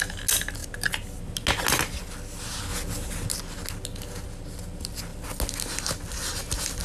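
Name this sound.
tape dispenser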